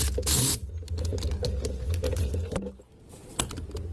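Hand tool clicking and scraping against fittings in a jet ski's engine bay, many small knocks over a low steady rumble, with a short burst of hiss-like noise near the start.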